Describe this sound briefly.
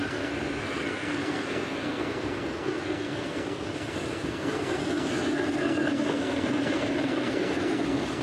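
Double-stack intermodal container train's well cars rolling past, a loud steady rumble of steel wheels on rail with occasional faint thin squeals.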